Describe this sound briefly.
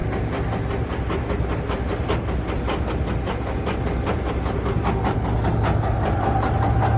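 Detroit Diesel Series 60 14.0 L inline-six idling with a steady, rapid train of even pulses. It is running poorly on bad fuel injectors that leak and stick open.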